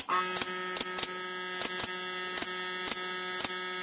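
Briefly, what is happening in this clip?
Hammer knocks on pine framing and sharp shots from a pneumatic nail gun, a long string of separate bangs and clicks with two fast flurries of hits.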